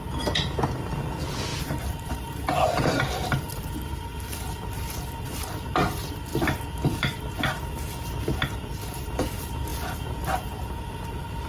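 Wooden spoon stirring and breaking up raw minced lamb with ghee in a nonstick pan, with scattered knocks and scrapes of the spoon against the pan, the loudest about six seconds in.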